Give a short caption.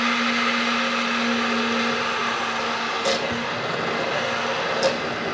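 Hand-held immersion blender running steadily in a tall plastic beaker, whirring as it emulsifies egg and oil into mayonnaise.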